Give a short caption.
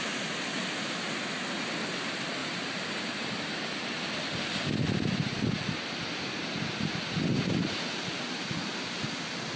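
Steady hiss of surf and wind on an open sandy seashore.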